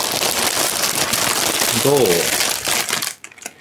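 Clear plastic packaging bag crinkling as a costume is pulled out of it. The sound stops abruptly a little after three seconds in.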